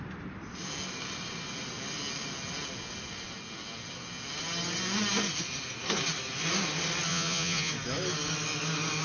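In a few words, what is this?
quadcopter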